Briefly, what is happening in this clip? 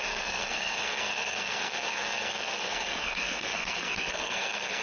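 Electric blender running steadily, chopping quartered onion into a mayonnaise-based sauce.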